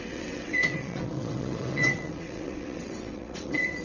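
Hamilton Beach microwave's keypad beeping three times, short high beeps spaced about one to two seconds apart, as buttons are pressed to set its clock.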